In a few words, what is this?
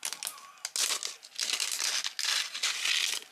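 plastic packaging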